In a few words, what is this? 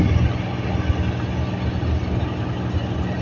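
truck engine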